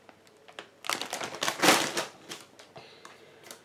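Crinkling of a plastic bag of potato crisps being handled and set down, heaviest between about one and two seconds in, with a few sharp clicks of the packet around it.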